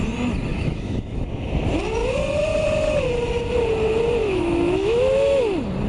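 Drone's electric motors and propellers whining, heard from the onboard camera, the pitch rising and falling repeatedly with the throttle and dipping lowest near the end.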